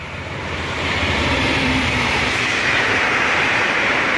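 V/Line VLocity diesel railcar set passing close at speed: the noise of the train running over the rails swells over the first second, then holds steady as the cars go by.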